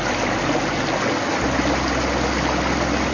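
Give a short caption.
Overflow water from a rain-swollen pond gushing out through a small bamboo-staked outlet: a steady rush of splashing, foaming water.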